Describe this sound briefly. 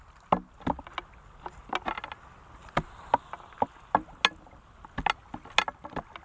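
Lake water sloshing and splashing around people wading waist-deep, with many sharp, irregular splashes as a cast net is hauled in and gathered up out of the water.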